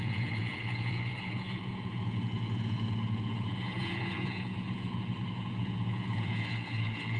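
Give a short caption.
Old combine harvester's diesel engine running hard, its note dipping and picking up again a few times under changing load, with a steady mechanical whine from the machine above it.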